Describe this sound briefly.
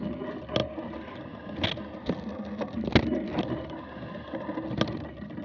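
Mountain bike rolling fast over rough, bumpy grass: a steady rattle with several sharp knocks as it hits bumps.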